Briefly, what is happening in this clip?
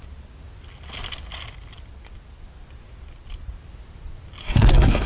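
American robin bathing in a shallow saucer bird bath, splashing water with its fluttering wings in two short bouts.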